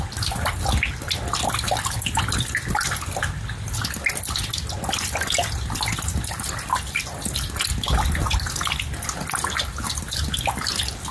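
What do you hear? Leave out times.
Light rain falling, heard as faint, irregular raindrop ticks.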